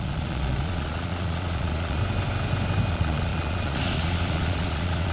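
Heavy truck engine running steadily at low revs. About four seconds in, a steady hiss of air joins it.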